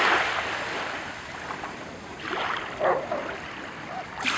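Small waves lapping and washing in shallow water at a beach. The wash fades at the start, swells again in the middle and surges briefly near the end.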